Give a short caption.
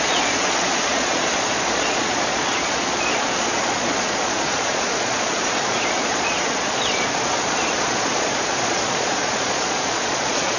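Fast-moving floodwater rushing steadily, a continuous even hiss of churning water.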